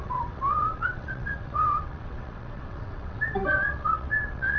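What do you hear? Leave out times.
A whistled tune over a low steady car engine hum.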